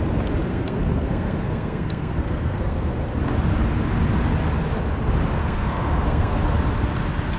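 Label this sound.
wind noise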